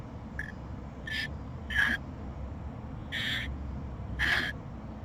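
A woman crying softly: about five short sniffling breaths, faint and spaced a second or so apart.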